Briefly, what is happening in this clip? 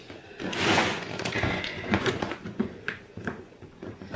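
Cardboard box and plastic packaging being handled and shifted on a table.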